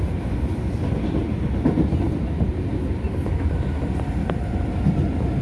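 Osaka Metro subway train running at speed, heard from inside the car: a steady low rumble of wheels on rail, with one sharp click about four seconds in.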